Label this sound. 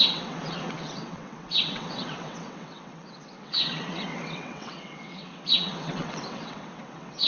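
sparrow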